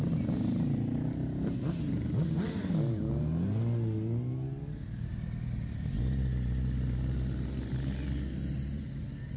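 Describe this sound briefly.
A string of motorcycles riding past one after another, among them a Honda Gold Wing touring bike. Their engines are heard accelerating away, with the pitch sweeping up and down as they pull off and shift gears, and between passes some run steadily at low revs.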